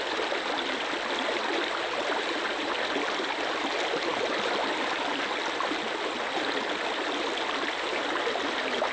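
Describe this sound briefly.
Small rocky stream running over stones and little cascades, a steady rushing babble.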